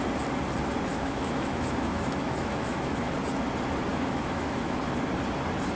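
Wooden craft stick stirring a foamy slime mixture in a glass bowl, making a steady scraping against the glass.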